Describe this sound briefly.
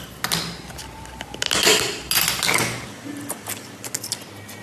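Sharp clicks and sticky crackles from handling a small plastic putty container and the jelly putty inside it as they are pulled free of white slime.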